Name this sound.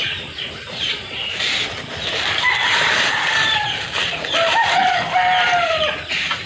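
whisk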